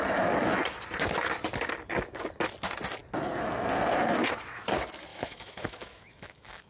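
Skateboard wheels rolling on rough concrete with scattered clacks, rolling twice. About five seconds in there is a single sharp clack of the board hitting the pavement, then a few fainter knocks; the trick was not landed.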